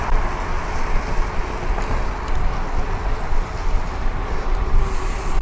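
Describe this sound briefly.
Mountain bike riding a trail, heard through an action camera's microphone: a steady loud rumble of wind buffeting and tyres rolling over the ground.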